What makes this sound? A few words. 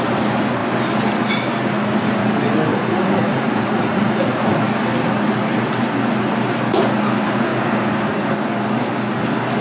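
scissors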